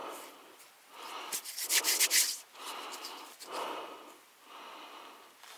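Thumbs rubbing and scraping dirt off the face of a freshly dug coin, in a run of scratchy rubbing strokes about a second apart. The loudest scraping comes about two seconds in.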